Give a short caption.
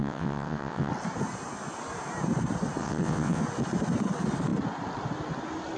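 Gusty wind buffeting the microphone, a rough rumble with no clear tone that comes and goes in gusts.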